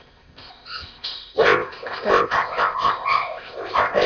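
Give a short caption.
Many kennelled dogs barking at once, calls overlapping densely.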